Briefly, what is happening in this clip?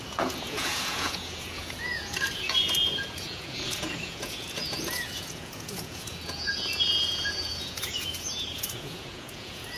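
Dry onion skins crackling and scraping as onions are peeled with a small knife.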